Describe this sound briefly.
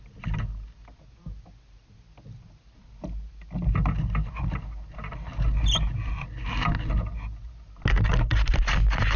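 Water sloshing against a kayak hull, with scattered knocks and rattles.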